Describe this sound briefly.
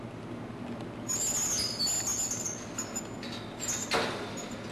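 Rope being hauled through a block-and-tackle pulley to hoist a steel tower section: a run of separate high squeals and scrapes, one with each pull, with short pauses between them.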